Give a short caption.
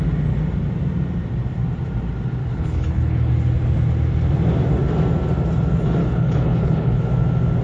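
Limited express train heard from inside the passenger car.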